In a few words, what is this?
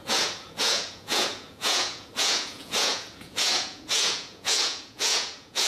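woodworking tool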